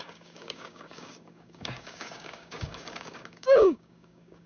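Sheets of lined notebook paper rustling and crinkling as hand-drawn signs are handled and held up. About three-quarters of the way in comes a short vocal sound that falls in pitch, like a sigh or 'mm'.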